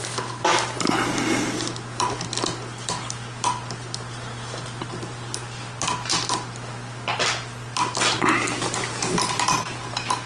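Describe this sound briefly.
Irregular light clicks and scrapes of a lock pick working the pins of an old Zeiss-Ikon brass pin-tumbler cylinder held under a tension wrench, over a steady low hum.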